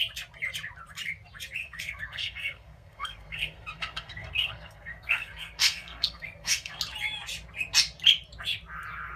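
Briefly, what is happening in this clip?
Budgerigar chattering and warbling: a rapid, unbroken run of short chirps, squawks and clicks.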